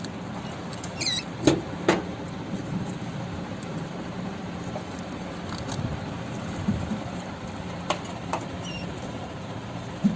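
White rats scrabbling and rustling over hay and food scraps in a wooden cage, with a few sharp knocks and a couple of brief high squeaks, one about a second in and one near the end.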